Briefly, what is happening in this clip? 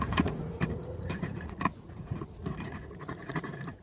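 Scattered sharp metallic clicks and clinks of hand tools and a crankcase splitter working on a motorcycle engine's aluminium crankcase as it is being split.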